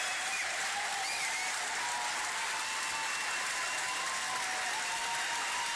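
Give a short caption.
Theatre audience applauding steadily and loudly, with cheering voices throughout and four loud calls rising above the clapping.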